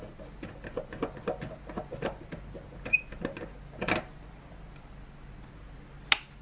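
Screw-base LED filament lamp being unscrewed from its lamp holder by hand: a run of small, irregular clicks and scrapes, then a single sharp click about six and a half seconds in, as from a wall switch being pressed.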